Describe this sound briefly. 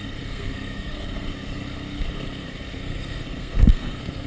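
Dirt bike engine running steadily as the bike rolls down a cobblestone track, heard from a chest-mounted camera.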